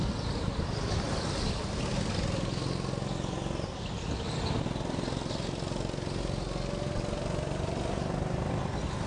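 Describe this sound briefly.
Go-kart engine running hard, its pitch rising and falling with throttle through the corners.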